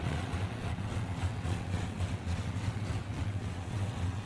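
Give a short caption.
Union Pacific double-stack container cars rolling past close by: a steady, loud rumble of wheels on rail.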